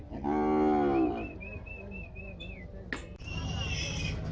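Young Nelore cattle in a crowded pen: one animal bawls loudly once, the call sliding down in pitch at its end. A high, warbling whistle follows for about a second.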